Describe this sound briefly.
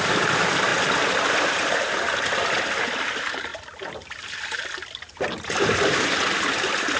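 Aluminium rowboat being handled and launched from wooden rails at the lake's edge.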